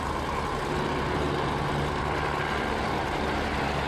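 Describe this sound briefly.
Helicopter rotor drone overhead under a broad outdoor rumble as a replica steam locomotive rolls off a bridge and drops into a quarry.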